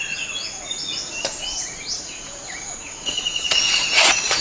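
Insects trilling steadily and birds chirping with short rising and falling calls. Near the end come a couple of sharp chops of a machete into a green coconut, the second one the loudest.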